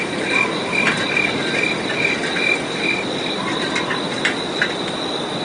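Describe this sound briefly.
Night chorus of crickets and frogs.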